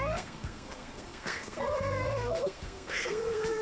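Calico female cat in heat yowling: about four drawn-out calls that rise and fall in pitch.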